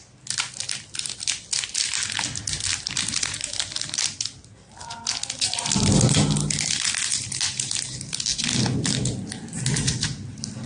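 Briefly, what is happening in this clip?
Crinkly plastic candy wrapper crackling and tearing as fingers untwist and peel it open, in stretches with short pauses between.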